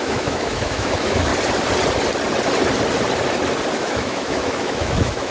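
Steady rain falling on trees and bushes, with gusts of wind rumbling now and then.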